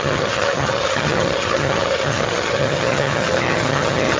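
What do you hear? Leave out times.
Electric hand mixer running steadily, its beaters whirring through a thick brownie batter as flour and cocoa are beaten in until combined.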